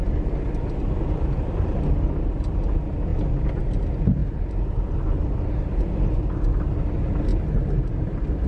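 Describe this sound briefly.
Vehicle engine running steadily with low road rumble while driving slowly on a rough dirt track, with scattered knocks from bumps and ruts.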